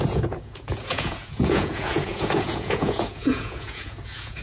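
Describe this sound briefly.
Leather backpack strap being handled and adjusted through its buckle and slipped over the shoulder: scattered soft rustles and a few light clicks.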